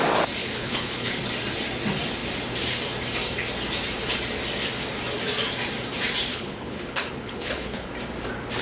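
Steady rushing hiss like running water, with a faint low hum under it and a few sharp clicks near the end; a louder noise cuts off abruptly under half a second in.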